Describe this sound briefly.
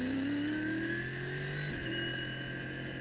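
Norma M20 FC prototype's BMW V8 at racing speed, heard onboard.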